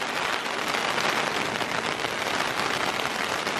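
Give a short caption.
Steady rain falling, heard from under a clear plastic umbrella that the drops are striking.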